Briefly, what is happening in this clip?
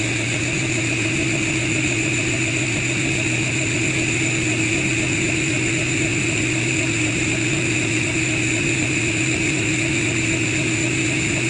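Steady, unchanging mechanical hum with a high whine from a running Longer Ray 5 diode laser engraver.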